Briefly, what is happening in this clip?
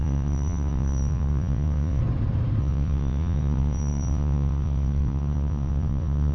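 Steady, loud low rumbling noise with no break.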